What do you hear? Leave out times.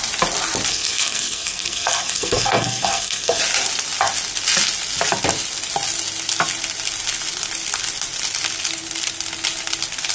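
Fried rice sizzling in a frying pan while a wooden spatula stirs and breaks up lumps of rice, with frequent sharp knocks and scrapes of the wood against the pan over a steady sizzle.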